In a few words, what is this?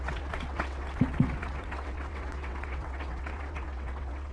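applause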